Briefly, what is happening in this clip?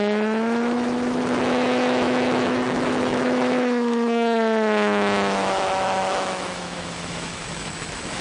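ParkZone T-28 RC plane's electric motor and propeller, heard from an onboard camera.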